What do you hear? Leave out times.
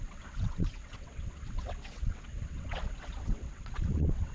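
Canoe paddle strokes: the blade dipping and pulling through flat creek water with splashes and drips, over a low rumble.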